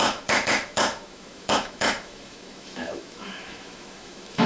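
A metal potato masher knocked six times against the rim of a stainless steel saucepan in about two seconds, sharp metallic clinks knocking clinging mashed potato off it. A short knock follows near the end.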